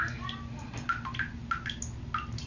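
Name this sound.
bath bomb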